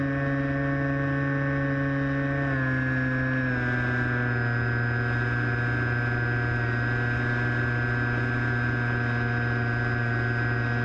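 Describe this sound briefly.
Skywalker 1680 FPV plane's electric motor and propeller running steadily in flight, over a constant rush of air noise.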